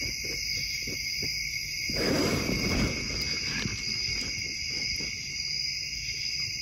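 A steady chorus of night insects, crickets, shrilling from the creek banks, with a brief soft swish of water about two seconds in.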